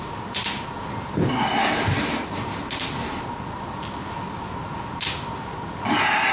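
Sharp metallic clicks from a plate-loaded barbell, four in all, as narrow-grip bench press reps are pressed up and lowered. Two hard breaths out from the lifter under the load, one about one and a half seconds in and a louder one near the end.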